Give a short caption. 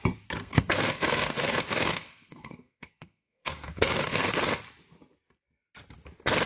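Pneumatic impact wrench hammering the pinion nut of a Nissan R200 differential in about five bursts.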